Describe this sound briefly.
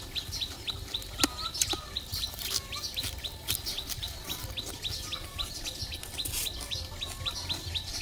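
Birds chirping.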